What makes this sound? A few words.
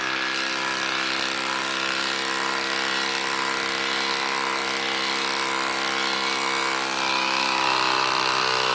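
impact driver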